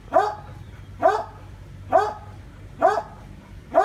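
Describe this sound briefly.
A dog barking at a monitor lizard.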